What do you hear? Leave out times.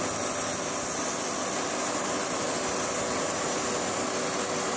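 Portable band sawmill: its engine idles.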